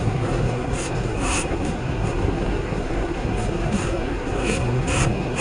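Charcoal being drawn across paper in a series of short, scratchy strokes, several separate marks coming more often in the second half, over a faint steady hum.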